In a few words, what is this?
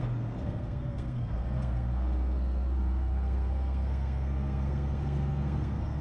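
truck engine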